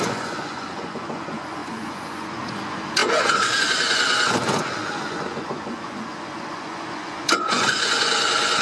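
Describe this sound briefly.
Onan Marquis 5500 RV generator being cranked by its electric starter on a cold start.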